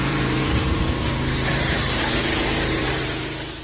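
Small petrol pressure washer engine running steadily, with a high hiss over it, fading out near the end.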